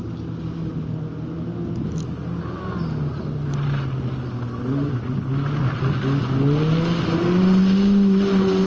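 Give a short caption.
Rally cars driving flat out on a stage.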